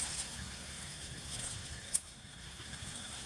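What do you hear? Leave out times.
Steady outdoor background noise with a handful of short, sharp clicks or snaps scattered through it.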